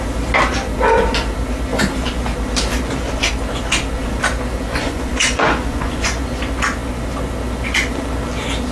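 Scattered short clicks and taps of chopsticks against small dishes, with mouth sounds of chewing, while eating grilled pork belly; the sharpest click comes about five seconds in.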